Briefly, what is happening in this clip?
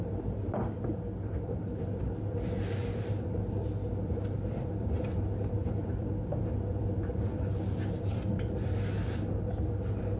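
Kitchen handling sounds over a steady low hum: a few sharp knocks and clatters of utensils or cookware set down on a counter.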